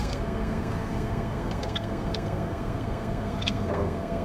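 A few faint light clicks and taps as a plastic clamp block is slid and fitted onto a smooth metal rod by hand, over a steady faint hum.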